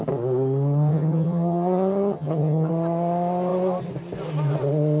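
Ford Focus WRC rally car's turbocharged two-litre four-cylinder engine at full throttle, accelerating up through the gears: the pitch climbs, breaks at each upshift with a short sharp crack, and climbs again.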